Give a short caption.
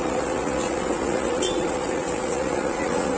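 Busy street ambience: a steady wash of traffic noise under a constant hum, with faint voices in the background.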